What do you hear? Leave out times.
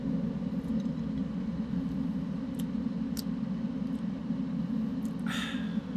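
Steady low rumble of a car heard from inside its cabin.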